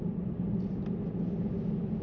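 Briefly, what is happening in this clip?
Steady road and tyre noise inside a moving car's cabin, a constant low drone.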